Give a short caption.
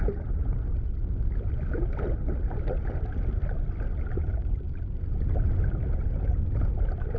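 Underwater sound: a steady low rush of water noise, with a few brief high whistles from dolphins that rise and fall.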